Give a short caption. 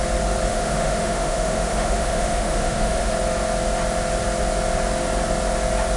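Steady background hum with two steady mid-pitched tones over a low drone: room tone from the narrator's microphone, with no other events.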